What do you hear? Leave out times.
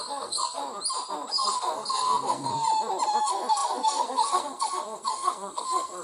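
Dusky titi monkeys (Callicebus moloch) calling: a loud, unbroken series of fast, repeated notes that sweep down in pitch in runs, with higher chirping notes over them. This is their territorial call, warning neighbouring family groups to stay away.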